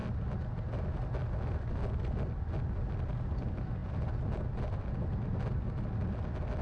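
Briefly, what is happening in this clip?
Steady low wind rumble buffeting the microphone of a bike-mounted camera while cycling, with road noise under it.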